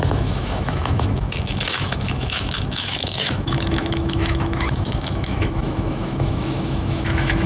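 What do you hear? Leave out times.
Close-miked scrapbooking paper work.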